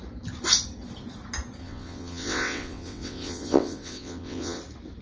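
Spoons and utensils clinking against glass bowls and plates during a meal: scattered light clinks, with two sharper knocks, one just under a second in and another near four seconds.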